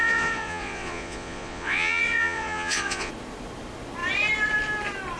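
A black-and-white cat meowing three times, each drawn-out meow lasting about a second and rising then falling in pitch.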